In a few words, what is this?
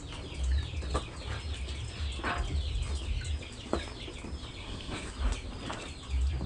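chicken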